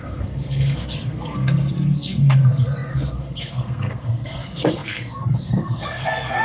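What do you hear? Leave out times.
Birds chirping and chickens calling.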